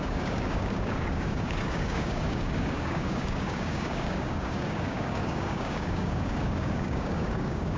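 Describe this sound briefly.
Steady low rumble of a distant Boeing 777-200's jet engines as the airliner lands and rolls out, mixed with wind buffeting the microphone.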